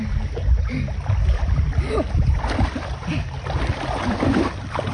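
Pond water splashing and sloshing as two people wade through it, hauling a large catfish, the splashing getting busier about halfway through.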